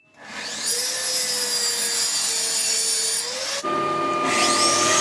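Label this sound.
table saw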